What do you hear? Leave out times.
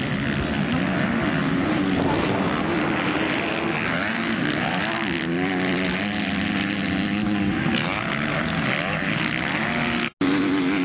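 Several MX2-class motocross motorcycles racing, their engines revving up and down through the gears so the pitch keeps rising and falling as they pass.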